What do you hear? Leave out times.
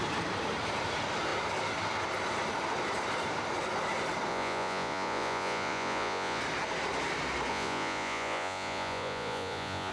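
Lodaya passenger train passing at speed.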